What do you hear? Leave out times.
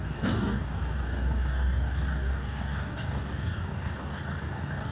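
Kubota L4508 tractor's diesel engine idling steadily.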